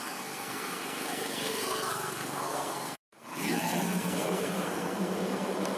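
Steady background hum of distant vehicle traffic. The sound cuts out completely for a moment about halfway through, then fades back in with a steadier low hum.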